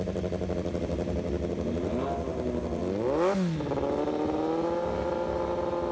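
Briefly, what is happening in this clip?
Superbike engines revving.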